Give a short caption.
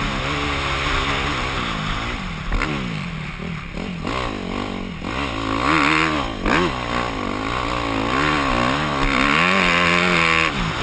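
Yamaha YZ250F four-stroke single-cylinder motocross engine, heard from a helmet camera, revving up and dropping off again and again as the rider shifts and throttles through the track.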